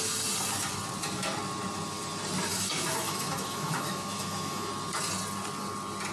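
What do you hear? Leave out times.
Coffee roaster's cooling tray running: rotating stirring arms sweep the last roasted beans over the perforated metal tray and out the discharge chute, a rattling, scraping hiss over a steady machine hum. A few sharp clicks stand out.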